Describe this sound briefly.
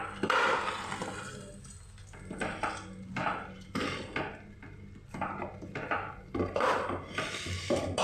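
Metal spoon stirring rice in a stainless steel pot, scraping and clinking against the sides in scattered strokes.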